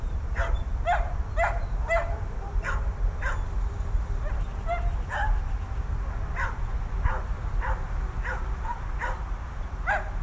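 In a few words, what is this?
dog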